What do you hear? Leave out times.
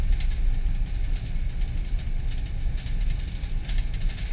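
Cabin of an Emirates Airbus A380 on the landing roll: a heavy, steady low rumble from the runway, starting abruptly just before touchdown is complete, with a few brief cabin rattles.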